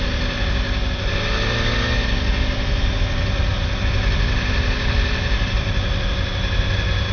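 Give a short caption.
Quad (ATV) engine running at a fairly steady speed over a heavy low rumble, its pitch dipping and rising gently a few times.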